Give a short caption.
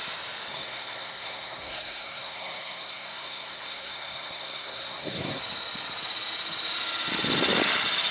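Electric Esky Belt-CP radio-controlled helicopter in flight: a steady high-pitched whine from its motor and rotor blades, louder at times as it passes. Gusts of wind now and then buffet the microphone.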